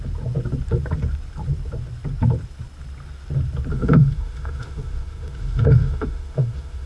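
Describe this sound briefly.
Choppy lake water slapping against the hull of a small open boat: irregular knocks and splashes of varying strength over a steady low rumble.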